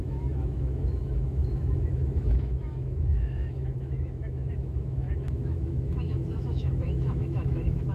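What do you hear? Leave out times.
Cabin noise of an ATR turboprop airliner rolling on the ground.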